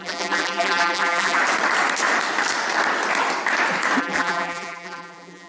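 A small audience clapping: a handful of people, with some sharp claps close by, building quickly and then dying away a little after four and a half seconds in.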